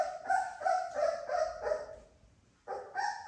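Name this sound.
puppy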